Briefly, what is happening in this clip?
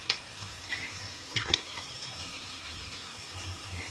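Chicken in a thick, sticky sweet sauce simmering in a frying pan: a quiet steady bubbling with a few short pops and clicks.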